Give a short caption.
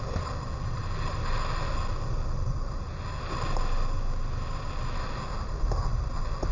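Sportfishing boat underway.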